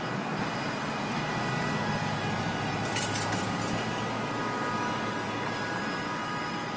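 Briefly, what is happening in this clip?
Steady traffic noise on a busy street.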